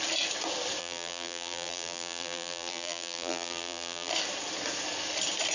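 Steady sizzle of shallots, green chillies and curry leaves sautéing in hot oil, with a few light clicks of a spoon and roasted lentils dropping into a steel mixer jar. The sound cuts out suddenly near the end.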